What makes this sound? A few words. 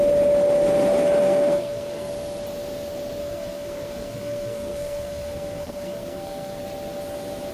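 tone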